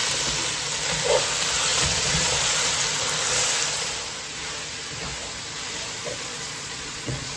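Onions, ginger-garlic paste, green chillies and coconut slices sizzling in oil in a non-stick pan as they are stirred and sautéed. The sizzle eases a little about four and a half seconds in, with a few light knocks from the stirring.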